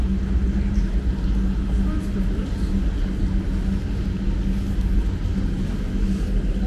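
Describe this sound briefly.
Steady low machine hum, one constant tone over a deep rumble, with no breaks.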